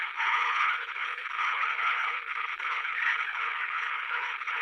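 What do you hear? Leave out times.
Edison cylinder phonograph playing a cylinder record through its reproducer: a thin, tinny, narrow-band sound under heavy surface hiss and crackle.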